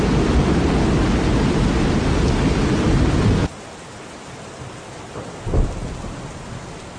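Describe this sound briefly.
Floodwater rushing, a steady noise of moving water.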